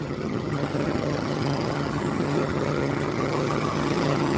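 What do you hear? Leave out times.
Motorcycle engine running steadily while riding through city traffic, with road and wind noise.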